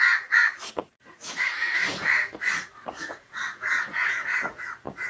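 Chalk strokes scraping on a blackboard as straight lines are ruled across a circle and letters are written. There is a run of short, faint, scratchy strokes about three a second, with a few sharp taps.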